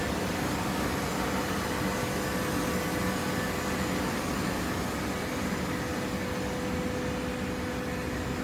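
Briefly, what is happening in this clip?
Horizontal hydraulic baler running.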